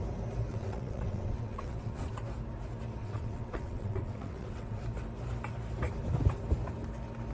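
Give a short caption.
Terry-cloth towel rubbing a wet puppy dry.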